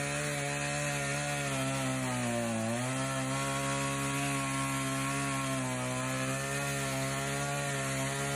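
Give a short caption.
Chainsaw running hard while cutting into a tree trunk, its pitch sagging each time the chain bites into the wood under load.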